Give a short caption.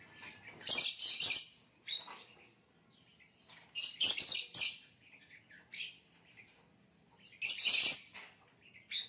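Young Javan myna calling over and over.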